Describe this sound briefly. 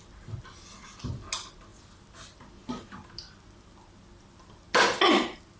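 Kitchen clatter from baking: bowls, trays and utensils knocked and scraped on a worktop in a string of separate clunks.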